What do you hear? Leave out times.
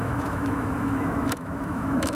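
Steady rumble of road traffic with a low engine hum that shifts in pitch now and then.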